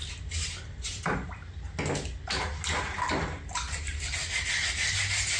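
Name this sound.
sanding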